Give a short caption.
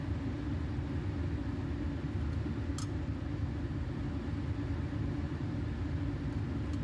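Lab flow hood's blower fan running, a loud, steady, low rushing hum that doesn't change.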